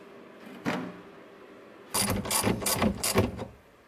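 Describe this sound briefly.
Knocks and rattles of a car's trunk floor panel and spare wheel being handled.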